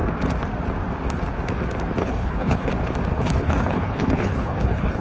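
Strong wind gusting over the microphone as a steady low rumble, with a large flag flapping hard and snapping in irregular sharp cracks, several times a second at moments.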